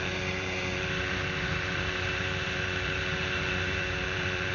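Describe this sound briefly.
Engine and propeller of a flex-wing float trike (amphibious microlight) running steadily in level flight, a continuous droning hum with a constant hiss over it.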